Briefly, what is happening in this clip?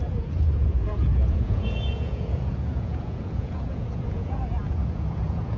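City street ambience: traffic running past with a steady low rumble, and scattered voices of passers-by.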